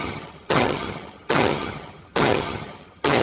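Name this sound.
pistol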